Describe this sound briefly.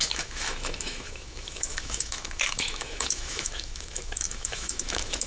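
Close-miked chewing of a Burger King Nightmare burger and fries: irregular wet mouth clicks and soft crunches, with a few louder crunches now and then.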